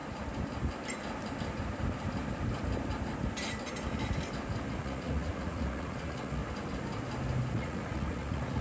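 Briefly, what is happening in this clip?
Steady low rumbling background noise.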